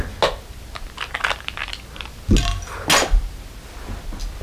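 Loose plastic Lego bricks clicking and clattering as they are gathered up and tossed, with a few louder knocks among the small clicks.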